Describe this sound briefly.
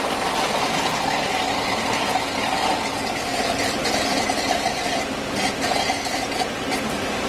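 Mitsubishi FX20 wire EDM with its water system running: a steady wash of water and machine hum.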